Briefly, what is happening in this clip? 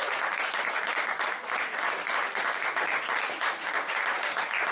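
Canned studio-audience applause.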